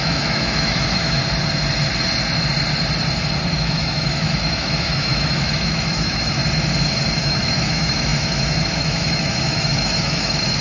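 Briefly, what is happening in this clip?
Northrop F-5 fighter jets' twin J85 turbojet engines idling, a steady high turbine whine over an even low noise that does not change.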